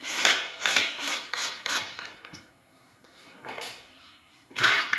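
Cordless drill-driver driving screws through a concealed cabinet hinge into a wooden door, in a run of short bursts over the first couple of seconds and again briefly near the end.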